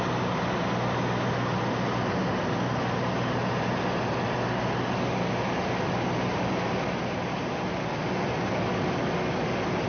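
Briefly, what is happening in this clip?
Light propeller aircraft in level flight, heard from inside the cabin: a steady engine and propeller drone, with a constant low hum over broad rushing noise.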